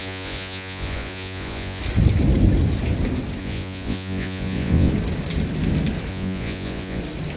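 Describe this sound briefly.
Rain falling steadily in a thunderstorm, with thunder rumbling several times.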